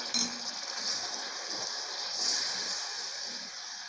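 Banana slices in hot sugar caramel sizzling steadily in a pot on the stove, the caramel just thinned with a few drops of water. A spoon stirs them, with one sharp clink against the pot about a third of a second in.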